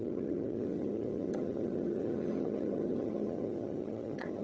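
Steady low hum with a sharp click about four and a half seconds in and a fainter one earlier, as hands work a spinning reel and its line.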